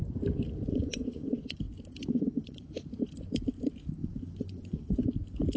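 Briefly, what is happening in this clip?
Underwater reef soundscape: a dense, irregular crackle of sharp snaps from snapping shrimp over low rumbling and grunts from fish.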